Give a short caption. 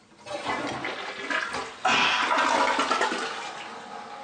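A toilet flushes.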